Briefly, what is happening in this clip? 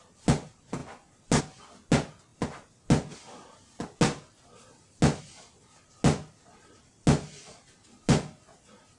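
12oz boxing gloves punching a punch bag.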